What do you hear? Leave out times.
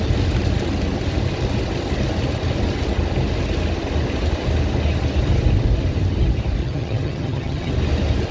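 Steady driving noise inside a moving car's cabin on a rain-soaked highway: engine drone and tyres running on wet pavement.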